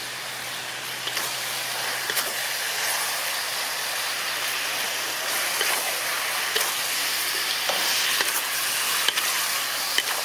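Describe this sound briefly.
Food sizzling and frying in a thick sauce in a large metal wok, with a wooden spatula stirring and scraping against the pan in many small clicks.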